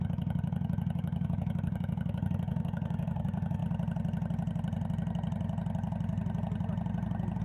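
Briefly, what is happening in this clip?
Honda Black Widow 750c's V-twin idling steadily through an aftermarket Cobra exhaust with chrome slash-cut dual pipes.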